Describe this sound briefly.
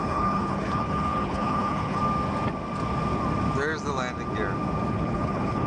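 Steady cabin noise of a Bombardier CRJ-900 on approach: its rear-mounted turbofans and the rush of air.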